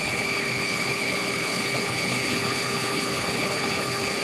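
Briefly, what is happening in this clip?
Shotcrete being sprayed through a robotic arm's nozzle with compressed air: a loud, steady hiss with a high whistling tone held throughout.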